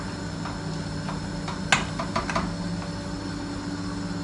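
A metal spoon clicking and tapping against a wok while a saucy prawn stir-fry is stirred: a handful of short taps in the first few seconds, the loudest about two seconds in, over a steady low hum.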